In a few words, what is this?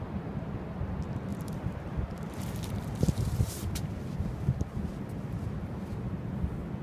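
wind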